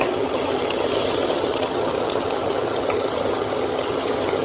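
Chopped onion sizzling steadily in hot olive oil in a frying pan, with a few faint clicks of a wooden spatula against the bowl it is scraped from.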